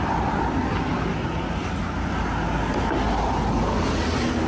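Steady low rumble of road traffic, broken about three seconds in by two sharp knocks in quick succession from a heavy fish knife striking the wooden chopping block.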